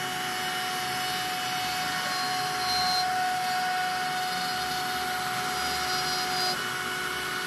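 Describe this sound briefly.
A CNC router's wood-router spindle runs steadily with a high whine while its bit mills a relief carving into a wooden panel. The cutting noise dips briefly a few times as the tool moves.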